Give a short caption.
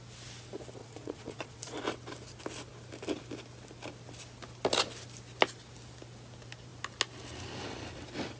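Small tabletop handling sounds: plaid ribbon rustling and scattered light taps and clicks as a pen, the ribbon and a hot glue gun are handled.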